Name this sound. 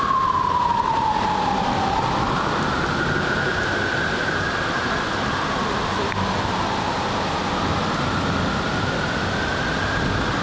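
siren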